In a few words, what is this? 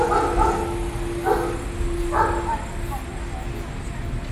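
voice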